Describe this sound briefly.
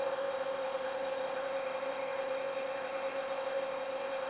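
A football commentator's long, unbroken shout of 'goal', held on a single steady note for the whole stretch in celebration of a goal just scored.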